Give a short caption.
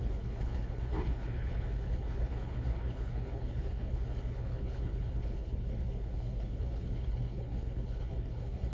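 Car engine idling while stopped, a steady low rumble heard from inside the cabin.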